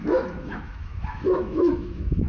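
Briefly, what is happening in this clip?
A dog barking several times, in quick runs of two or three barks.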